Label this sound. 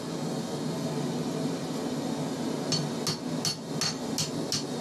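hammer on anvil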